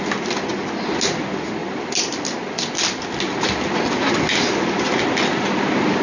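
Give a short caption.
Stiff plastic blister packaging crackling and snapping in a series of sharp clicks as it is pulled apart and a USB lighter is worked out of it, over a steady background hum.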